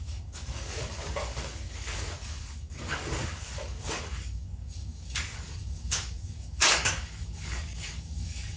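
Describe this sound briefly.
A protective wrap being pulled off a floor-standing speaker, rustling and crinkling in irregular bursts.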